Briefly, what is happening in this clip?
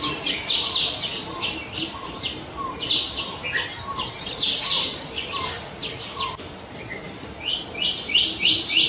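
Small birds chirping in quick repeated runs of high notes.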